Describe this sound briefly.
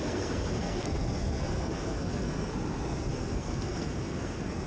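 Ocean surf washing over the rocks of a breakwater, with wind buffeting the microphone.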